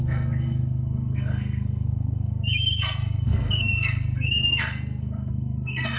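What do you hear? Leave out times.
Animal squawks.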